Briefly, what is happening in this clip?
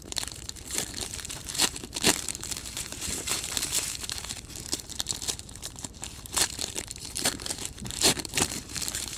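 Foil trading-card pack wrappers crinkling and tearing as packs are ripped open by hand, with sharp crackles throughout.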